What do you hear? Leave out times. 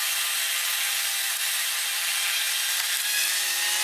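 Steady whine of an aircraft turbine, several tones over a hiss.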